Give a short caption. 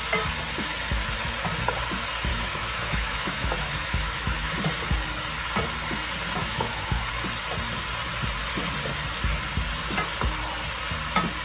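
Chopped vegetables sizzling in a pot while a wooden spoon stirs them, scraping and knocking against the pot now and then.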